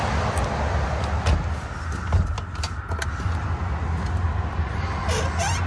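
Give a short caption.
Steady rush of traffic on a major highway close by, cars and trucks flying by under a constant low rumble, swelling as vehicles pass.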